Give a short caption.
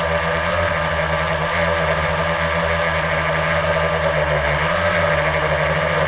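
Blade quadcopter's electric motors and propellers whirring steadily, recorded on board the drone.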